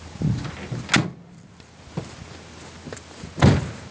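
A few separate knocks and thumps: a dull thump about half a second in, a sharp loud crack a little after one second, and a second loud thump near the end.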